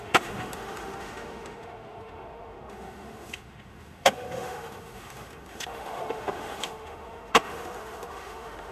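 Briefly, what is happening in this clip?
Skateboard wheels rolling on asphalt, broken by sharp clacks of the board hitting the ground on tricks.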